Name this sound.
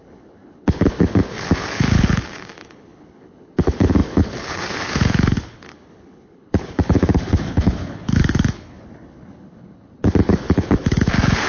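fireworks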